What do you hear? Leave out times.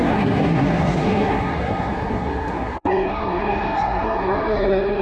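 Express train's locomotive horn blowing as it approaches at speed.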